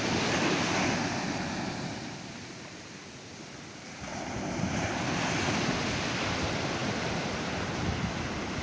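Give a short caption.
Atlantic surf breaking and washing up a sandy beach.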